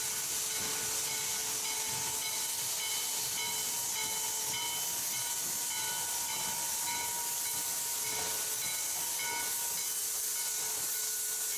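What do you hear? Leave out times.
Chesapeake & Ohio #1309, a 2-6-6-2 Mallet steam locomotive, hissing loudly as steam blows from its open cylinder cocks while it rolls slowly up. A faint ringing tone repeats evenly underneath the hiss.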